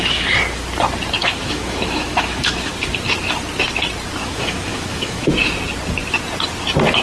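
A person biting into and chewing a birria quesadilla dipped in consommé, with scattered small clicks and crunches and a low thump about five and a half seconds in.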